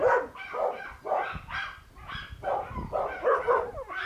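Puppies yapping: short, high barks about three a second, one after another without a break.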